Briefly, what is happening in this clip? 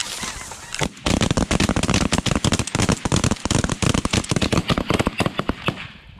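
A volley of shotgun fire from several hunters.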